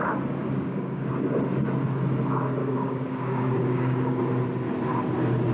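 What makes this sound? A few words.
engine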